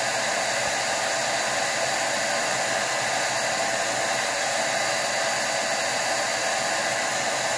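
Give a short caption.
DataVac electric duster running steadily: a continuous rush of air with a faint high whine, blowing hot, high-pressure air through a vaporizer cooling chamber and pushing the melted build-up out of it.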